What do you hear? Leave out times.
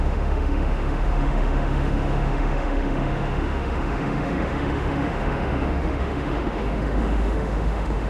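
Underwater volcanic vent erupting: a deep, steady rumble with a hiss of escaping gas.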